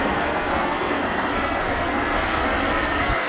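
Airbus A380's four jet engines on final approach to landing: a steady, loud rush of jet noise with a faint whine over it.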